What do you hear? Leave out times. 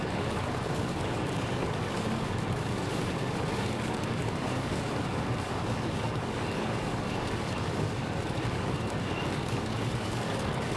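Steady road noise heard inside a car driving at motorway speed in torrential rain: tyres rushing over the soaked surface, with the engine running.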